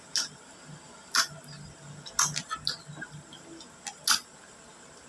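Wet mouth clicks and lip smacks from eating soft ripe mango slices, a sharp click roughly every second.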